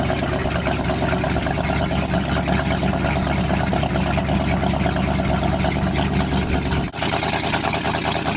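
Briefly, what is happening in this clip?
1972 Sidewinder 18SS jet boat's 455 Oldsmobile V8 running at a steady engine speed.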